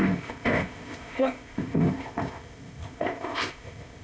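A few short, separate knocks and clatters of objects being handled and set down on a table, spaced about a second apart.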